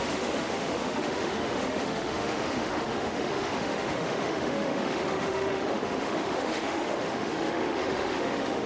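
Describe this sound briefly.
Freight train cars rolling steadily past at close range, steel wheels running on the rails, with a constant level throughout.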